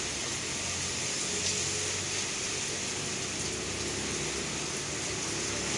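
Steady hiss of steaming cookpots on a stove, with a low hum underneath.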